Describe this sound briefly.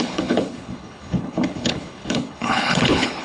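Irregular clicks and knocks of hand tools working on an electrical outlet and its box.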